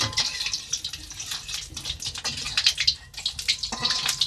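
An egg frying in hot cooking oil in a wok, sizzling steadily with many quick crackles and pops of spattering oil.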